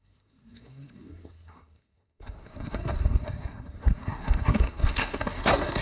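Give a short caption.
Dry pruned grapevine canes crackling, snapping and scraping against each other as they are handled and pressed together.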